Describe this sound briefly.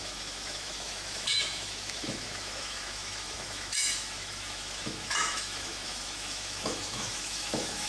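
Metal teaspoon clinking and scraping against a glass spice jar and plastic salt and pepper shakers as they are filled with salt and ground spice.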